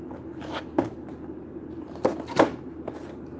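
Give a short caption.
Utility knife slicing the tape on a cardboard toy box and its clear plastic lid, with scattered sharp clicks, scrapes and crinkles of plastic and cardboard being handled.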